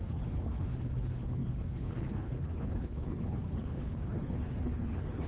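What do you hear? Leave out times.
Ford Crown Victoria's V8 engine at race pace, heard from inside the stripped cockpit: a loud, steady low rumble whose note rises and falls through the turns, with wind noise over it.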